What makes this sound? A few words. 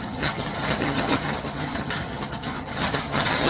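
kitchen items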